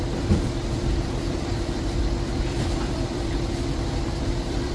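An engine running steadily at constant speed: a low rumble with a thin, unchanging droning tone over a wash of noise, with one brief knock about half a second in.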